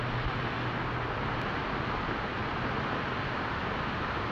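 Heavy rain pouring down, a steady even hiss with no letup.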